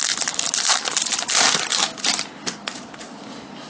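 Trading-card pack wrapper crinkling and tearing as the pack is opened, a run of crackly rustles for about the first two and a half seconds, loudest about one and a half seconds in.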